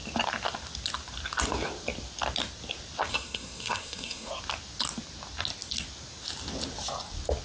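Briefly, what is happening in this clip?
Close-miked chewing of soft, sticky cream-cheese-filled chapssaltteok (glutinous rice cakes), heard as many short mouth clicks at an irregular pace.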